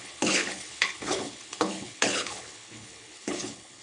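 A metal spoon stirring and scraping spiced chicken pieces around a kadai in hot oil, with the food sizzling. The scrapes come irregularly, several in a row with short gaps between them.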